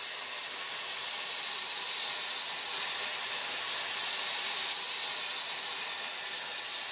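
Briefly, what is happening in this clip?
CIG Weld Easy Cut 35 air plasma cutter hissing steadily as the CNC-driven torch runs along a cut in 6 mm steel plate. The arc is only etching the plate and not cutting through it: too little for that thickness.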